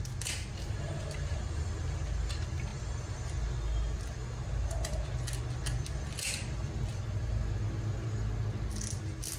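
Large kitchen scissors cutting into a whole tuna: scattered sharp snips and clicks, the loudest about two thirds of the way through and a quick run of them near the end, over a steady low hum.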